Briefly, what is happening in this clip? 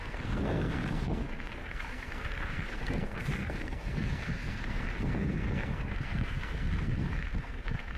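Specialized Epic 8 Evo mountain bike rolling over a dirt desert singletrack: tyres crunching on the gravelly trail with irregular low thumps and rattles over bumps, and wind buffeting the microphone.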